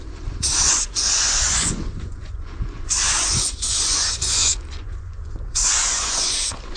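Aerosol spray paint can spraying in short bursts of hiss, about six in all with brief pauses between them, as paint lines are laid on a boxcar's side.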